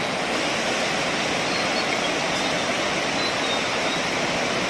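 Shallow mountain river running over rocks and riffles: a steady, even rush of water.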